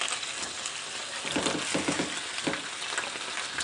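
Slices of raw pumpkin sliding off a wooden cutting board into a frying pan of hot oil, knocking as they land a few times over a steady sizzle.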